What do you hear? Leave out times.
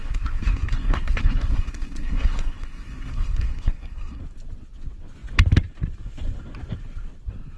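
Mountain bike riding down a rocky forest trail: wind rumbling on the camera microphone and the rolling, rattling noise of the bike, broken by a few sharp knocks as the wheels hit rocks and roots.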